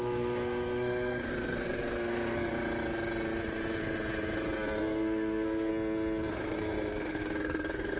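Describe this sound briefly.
Kawasaki Ninja RR's ported two-stroke single on a PWK 30 carburettor and ABRT20 exhaust, under way with the engine note climbing slowly.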